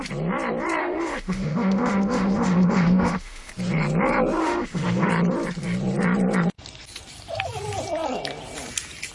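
A cat growling and yowling in four long, wavering calls. After about seven seconds it cuts off abruptly and the sound becomes much quieter, with a faint whining call.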